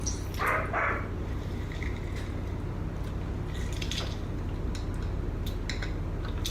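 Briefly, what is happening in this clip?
Lemon halves being pressed in a hand-held metal lemon squeezer: faint clicks and squishes of the metal and fruit.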